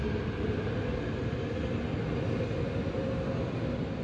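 Istanbul Marmaray E32000 electric commuter trainset running out of an underground station. A steady hum sits over the rumble of its wheels, and the sound carries on after the last car has cleared the platform.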